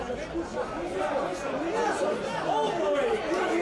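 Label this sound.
voices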